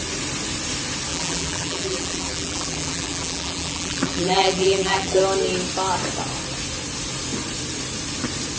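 Chopped vegetables frying in hot oil in a steel kadai on a gas stove, giving a steady sizzle.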